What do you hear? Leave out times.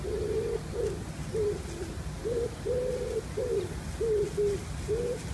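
A pigeon cooing.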